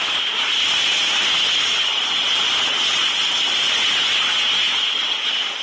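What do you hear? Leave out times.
A large propane fire from a tank prop burning with a steady, loud rush, mixed with the spray of fire hose streams playing on it.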